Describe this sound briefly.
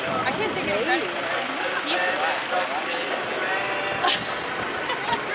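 Background chatter of several people talking at once, over a steady noise, with a couple of short knocks.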